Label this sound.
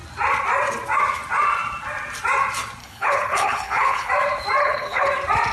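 dog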